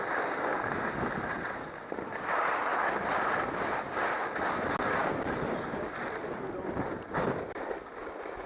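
Rushing noise of skiing downhill: wind buffeting a helmet-mounted camera's microphone and skis sliding and scraping over packed, tracked snow, surging on the turns. The noise stops about a second before the end as the skier comes to a halt, and nearby voices can be heard.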